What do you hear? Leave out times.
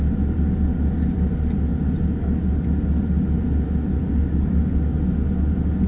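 Steady cabin noise inside a Boeing 787-9 as it taxis: a deep, even hum and rumble from the engines at taxi power and the air-conditioning, with faint scattered ticks.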